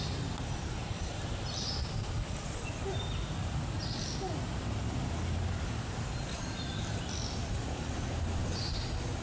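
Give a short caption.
Forest ambience.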